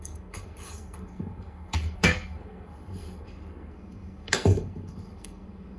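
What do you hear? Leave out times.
Wooden spatula tapping and scraping against a stainless steel mixing bowl while dry toasted oats and chopped nuts are stirred. A few separate sharp knocks.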